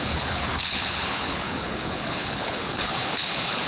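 Ice hockey play: a steady hiss of skates on the ice with a few sharp clacks of sticks and puck, the loudest about a second in, just after a low thud.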